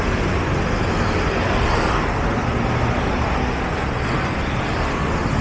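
Street ambience dominated by traffic: a steady low rumble of vehicle engines and tyres.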